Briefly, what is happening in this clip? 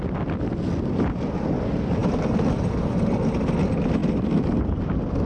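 Luge cart running down the concrete track: a steady rolling rumble of the wheels with wind rushing over the microphone, growing a little louder over the run.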